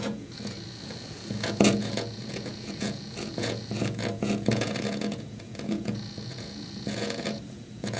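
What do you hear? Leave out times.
Long fingernails tapping and scratching on a crinkled sheer curtain at a window.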